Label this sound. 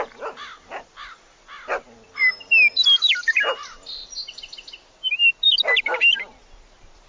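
cow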